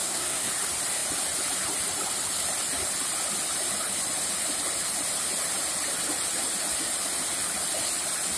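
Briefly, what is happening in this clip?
Waterfall cascading over rocks: a steady rush of falling water with a strong hiss.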